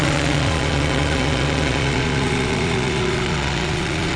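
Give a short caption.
Engine of a lure-coursing machine running steadily.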